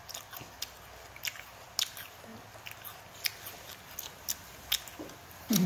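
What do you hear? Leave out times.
A child chewing and biting slices of crisp pear close to the microphone: irregular small crunching clicks.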